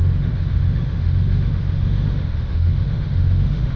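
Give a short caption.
Diesel engines of a dump truck and an excavator running.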